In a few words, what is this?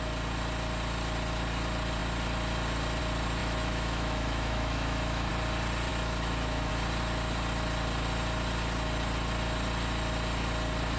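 sawmill engine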